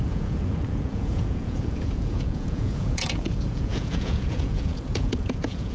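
Wind buffeting the microphone as a steady low rumble. A few sharp clicks and knocks come through it, two a little under three seconds in and a quick run of four around six seconds.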